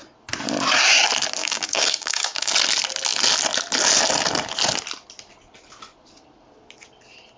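Foil wrapper of a 2023 Bowman Jumbo baseball card pack being torn open and crinkled: loud crackling from about half a second in to about four and a half seconds in, then only faint rustles.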